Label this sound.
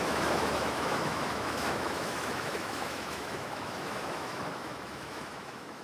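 noise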